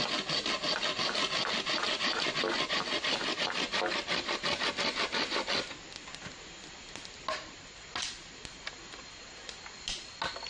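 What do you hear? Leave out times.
Machete working bamboo: a few separate sharp knocks.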